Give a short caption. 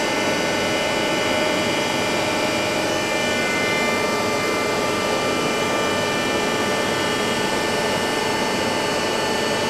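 Vertical milling machine converted to a friction stir welder, running steadily: a constant machine whine made of several held tones.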